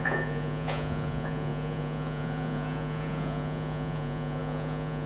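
A steady electrical hum with many evenly spaced overtones, with two faint clicks about a second and a second in.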